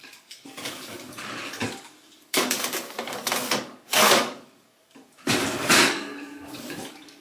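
Metal baking sheets of cookies slid out over the oven racks of a gas range and set down on the stovetop grates. There is a soft shuffle at first, then three loud metallic scraping clatters from about two seconds in.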